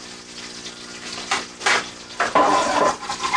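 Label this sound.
pans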